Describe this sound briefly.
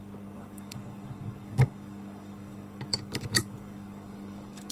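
Small metal clicks and clinks as motorcycle foot peg parts are handled and fitted onto the foot peg bar.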